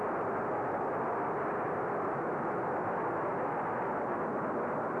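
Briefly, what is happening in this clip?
Jet fighter aircraft flying over in formation: a steady, even rushing engine noise.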